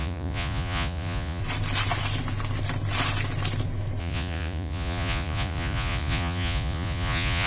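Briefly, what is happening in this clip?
Dried red chillies rustling and crackling as a hand turns them over in a dry pan while they roast, in irregular crinkly bursts over a steady low hum.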